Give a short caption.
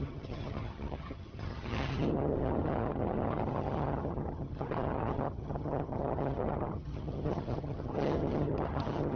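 Wind rushing over the microphone of a camera carried downhill by a snowboarder, mixed with the scrape of a snowboard edge over packed snow.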